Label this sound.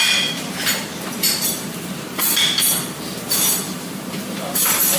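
dishes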